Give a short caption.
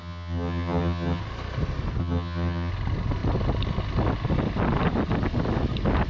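Motorcycle engine running steadily at low trail speed, with wind on the microphone.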